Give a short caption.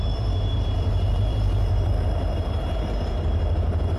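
Diesel locomotive engine running with a deep, steady drone.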